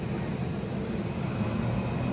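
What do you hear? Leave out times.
Jet airliner noise: a steady, even hiss over a low hum.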